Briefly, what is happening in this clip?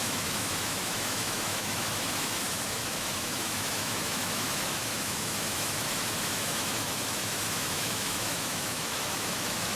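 White water of the Nile at Murchison Falls rushing and crashing over rocks, a loud, steady, unbroken noise.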